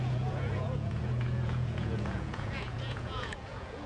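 Indistinct voices of spectators and players talking and calling out, over a steady low hum that drops away a little after three seconds in.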